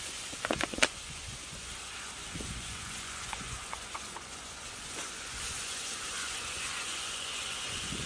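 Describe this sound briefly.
Tomato and spice masala sizzling in a flat iron pan with a little water just added.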